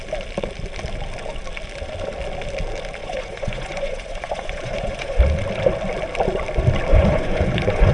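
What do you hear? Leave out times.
Water sounds picked up by a camera underwater: a steady bubbling, rushing haze with scattered sharp clicks.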